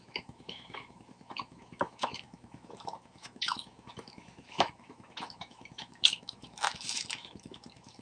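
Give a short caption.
Chewing and biting into a Subway footlong sub sandwich: crunching bites and wet mouth clicks in an irregular stream, with a few longer crunchy bursts.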